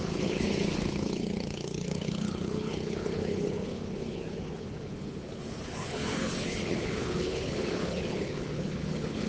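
Motor vehicle engine running amid road traffic noise; the engine note rises about two seconds in, and the sound eases off around five seconds before picking up again near six.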